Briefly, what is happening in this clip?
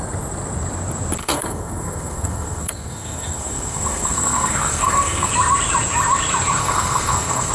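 Tropical field ambience: a steady high insect whine, with two spells of a bird calling in rapid series of notes. A few sharp clicks.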